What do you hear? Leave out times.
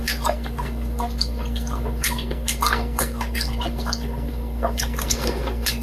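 A man chewing food: faint, scattered small clicks and smacks of the mouth, over a low steady hum.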